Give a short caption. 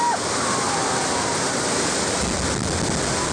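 Staged flash-flood water crashing down over rocks and splashing right beside an open-sided ride vehicle: a steady, loud rush of water.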